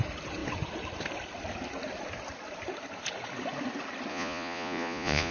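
Shallow rocky stream trickling steadily, with a few faint clicks over it.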